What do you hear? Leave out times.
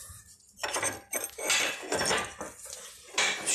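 Loose steel parts and tools clattering against each other and a metal surface.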